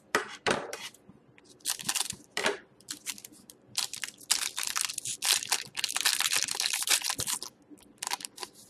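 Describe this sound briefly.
Foil wrapper of a hockey trading-card pack being handled, crinkled and torn open.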